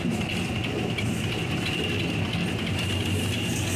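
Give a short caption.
A John Deere 730's two-cylinder tractor engine runs steadily at low speed as the tractor creeps along.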